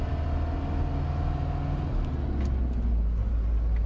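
Mercedes-Benz 711D van's diesel engine running under way, heard from inside the cab. About two seconds in the engine note shifts to a deeper rumble.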